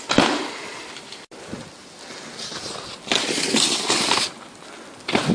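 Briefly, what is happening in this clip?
Snow crunching and scraping under skis and boots.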